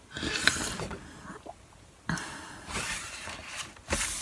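Pages of a coloring book being turned by hand: three soft papery swishes, about half a second in, a little past two seconds, and near the end.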